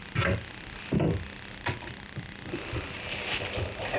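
A metal full-extension drawer slide being handled and set against a wooden riser block inside a plywood cabinet: three short knocks, the loudest about a second in, then faint scraping and rustling as it is held in place.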